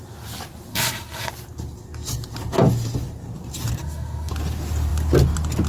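A few scattered clicks and knocks from hands handling metal parts inside a minivan's sliding-door cavity, the sharpest about two and a half seconds in.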